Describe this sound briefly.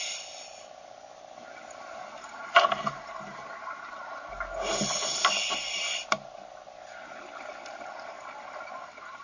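A scuba diver breathing underwater through an open-circuit regulator.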